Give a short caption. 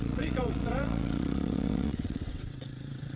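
Yamaha supermoto motorcycle engine under way, revved up and down again and again as the bike is lifted into a wheelie.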